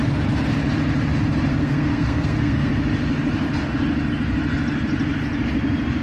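Passenger train moving away along the track: a steady low rumble that fades slowly as it recedes.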